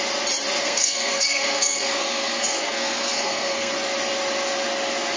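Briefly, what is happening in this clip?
La Minerva meat band saw running steadily while its blade cuts mutton on the bone into cubes, a quick series of short rasping cuts through bone.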